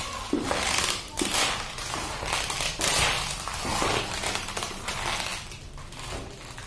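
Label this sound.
sandals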